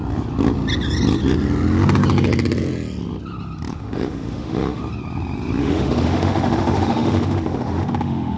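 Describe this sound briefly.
Harley-Davidson V-twin motorcycle engines revving, their pitch rising and falling over and over as the bikes are ridden through stunts, with some tyre skidding.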